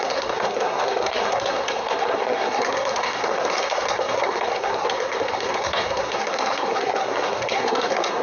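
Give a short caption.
Wood logs burning in an open fireplace: a steady crackle of small snaps.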